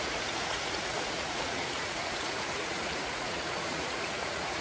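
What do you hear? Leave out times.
Spring water flowing, a steady rushing noise that does not let up.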